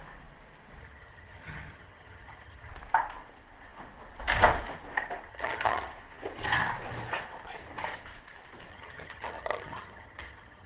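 Footsteps crunching and scuffing over rubble and broken debris, with a cluster of louder crunches and knocks about halfway through.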